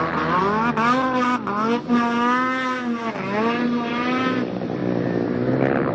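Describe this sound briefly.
Snowmobile engine at high revs as the sled skims across open water.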